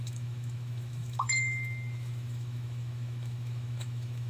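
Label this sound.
spoon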